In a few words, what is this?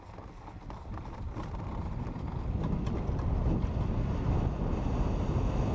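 wind noise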